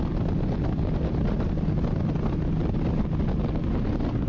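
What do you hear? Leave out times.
Cruiser motorcycle at highway speed: steady wind rush on the microphone over the engine's even drone.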